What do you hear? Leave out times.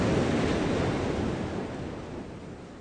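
Ocean surf washing, a steady rush of noise that fades out gradually to almost nothing.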